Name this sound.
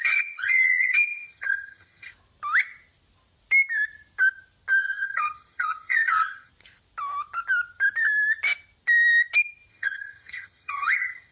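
parrot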